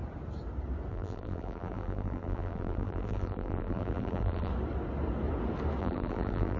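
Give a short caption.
Steady low rumble of outdoor city ambience, slowly getting louder.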